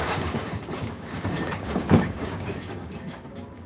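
A house and its contents shaking in a strong earthquake: continuous rumbling and rattling of furniture and household objects, with a louder knock about two seconds in. The rattling eases near the end.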